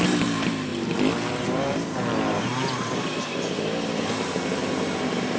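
Two-stroke motorcycle engines running: a Simson moped and a Jawa motorcycle. Their pitch rises and falls between about a half and three and a half seconds in, then settles into a steadier run as the Jawa rides up at low speed.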